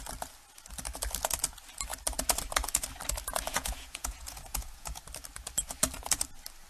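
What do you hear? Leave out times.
Fast typing on a computer keyboard, a dense, irregular stream of key clicks throughout.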